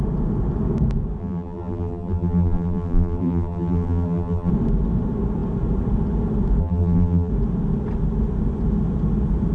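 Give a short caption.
Car engine and tyre rumble heard from inside the cabin while driving at a steady speed.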